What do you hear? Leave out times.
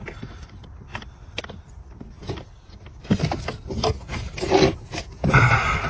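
Hands rubbing and scraping against wiring and plastic dashboard trim.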